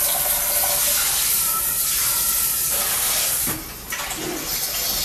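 Steady hissing background noise with faint, thin tones underneath, and no speech.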